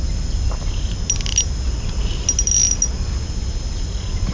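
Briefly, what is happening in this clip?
Tropical riverbank ambience: a steady high insect drone with short bird and insect chirps scattered throughout, over a low constant rumble.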